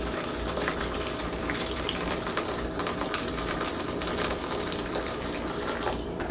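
Freshly boiled water pouring in a steady, faint stream from a stainless-steel kettle into a shallow nonstick frying pan of water. The pour stops near the end.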